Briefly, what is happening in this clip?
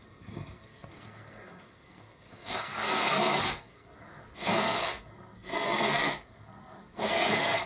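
A woman breathing hard and noisily during a sneezing fit.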